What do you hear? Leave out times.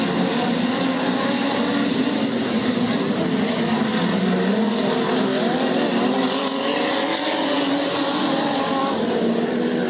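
Several Limited Sportsman open-wheel dirt-track race cars running together in a pack, their engines overlapping and revving up and down in pitch.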